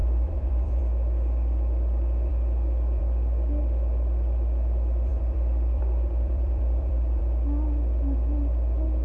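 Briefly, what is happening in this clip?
A steady low hum, unchanging in pitch and level, like an idling engine or a machine running.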